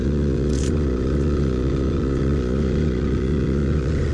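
Motorcycle engine idling steadily. Under a second in, a short scratchy rustle, as a riding glove is pulled on.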